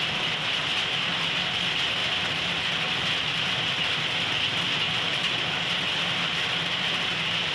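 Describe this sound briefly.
Heavy rain falling steadily, an even hiss with a low steady hum underneath.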